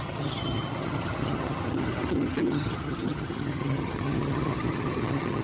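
Clear plastic storage container being handled and turned, with a few light knocks and rustles about two seconds in, over a steady background rumble.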